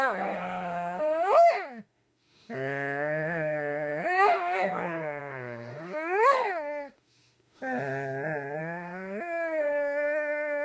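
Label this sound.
dog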